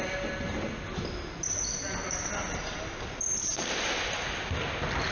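Indoor five-a-side football on a wooden hall floor: trainers squeaking on the boards, then several sharp ball kicks or thuds from about three and a half seconds in, echoing in the hall.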